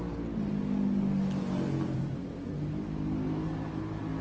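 A motor vehicle engine running, its pitch slowly rising and falling, loudest about a second in.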